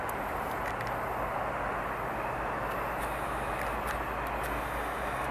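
Steady wash of road traffic on a highway below, cars passing, with a low hum underneath.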